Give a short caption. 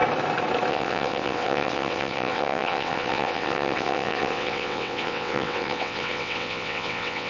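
Water running from a garden tap into a plastic basin, splashing steadily and growing softer as the basin fills.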